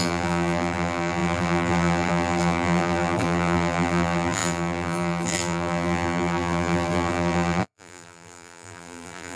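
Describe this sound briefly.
A spoon stirring curry in a kadai, clinking and tapping against the pan now and then, over a steady fan-like hum.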